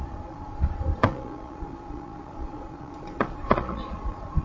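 A faint steady electrical hum with three sharp clicks, one about a second in and two close together later on.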